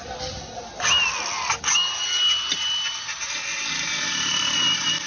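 Milwaukee angle grinder cutting into a car's steel body panel, throwing sparks. It comes in loud about a second in with a high whine that sags as the disc bites, then runs on steadily with a brief drop in load partway through.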